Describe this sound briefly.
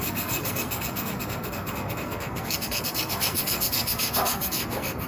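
Felt-tip marker rubbing back and forth across paper as a drawing is coloured in: a faint, steady scratchy sound.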